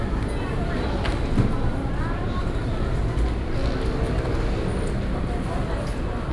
Eslite Bookstore, Sec., Xinsheng S. Rd. - Walking inside the bookstore
Walking inside the bookstore
Sony PCM D50 + Soundman OKM II
Daan District, Taipei City, Taiwan